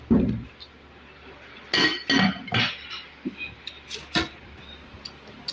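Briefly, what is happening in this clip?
Eating meat bones by hand at a plate.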